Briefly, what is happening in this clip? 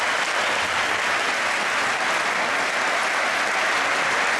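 Large arena crowd applauding: thousands of hands clapping in a dense, steady roll that does not let up.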